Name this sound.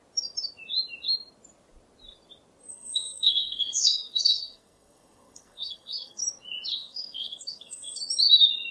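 bird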